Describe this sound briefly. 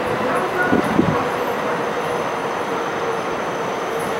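Train cars rolling slowly through the depot tracks: steady rolling noise with a few heavy wheel clunks over rail joints and points. The cars are a 651 series EMU being shunted by a diesel locomotive.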